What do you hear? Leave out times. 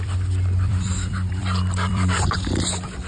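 Dogs panting.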